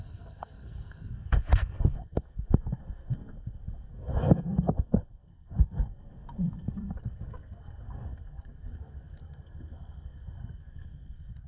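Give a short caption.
Scuba diver breathing through a regulator underwater.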